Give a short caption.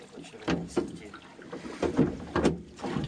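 Gill net being hauled by hand into a metal boat: irregular knocks, thuds and rattles against the hull as the net and catch come aboard.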